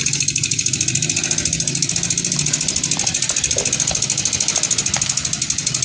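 Bicycle rear freewheel ticking rapidly and evenly as the rider coasts, over a low steady rumble.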